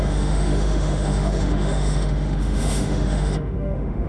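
MTR South Island Line S-train heard from inside the car in a tunnel: a steady low rumble with a droning hum. The hiss above it drops away about three and a half seconds in.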